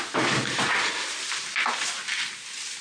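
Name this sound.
knocks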